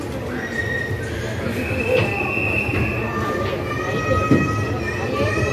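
People's voices on a busy railway platform over a steady low rumble, with several drawn-out high-pitched tones of about a second each.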